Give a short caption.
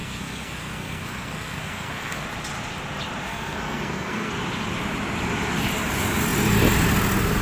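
Road traffic and wind noise heard from a moving bicycle.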